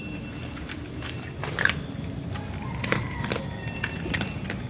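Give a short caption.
Domestic cats crunching dry kibble in their bowls: scattered small crisp crunches and clicks.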